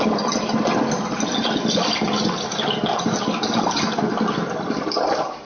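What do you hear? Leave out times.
Apple juice poured in a steady stream into a glass fermenting jug, splashing into the foaming liquid.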